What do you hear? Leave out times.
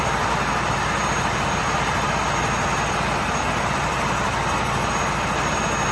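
Heavy wrecker's diesel engine running steadily at a constant pitch and level while it drives the winches pulling a stuck truck.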